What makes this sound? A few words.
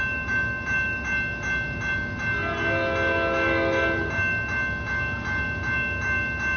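train horn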